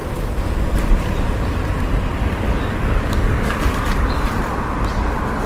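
Riding a bicycle: steady rolling noise with a low rumble of tyres and wind, and a few light clicks from about three and a half seconds in.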